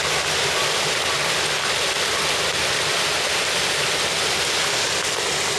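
Steady, even hiss of water, cutting in abruptly and holding at one level throughout.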